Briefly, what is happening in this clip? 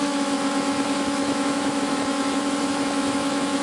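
Electric motors and propellers of a radio-controlled camera aircraft, heard from the camera on board: a steady buzzing hum made of several tones.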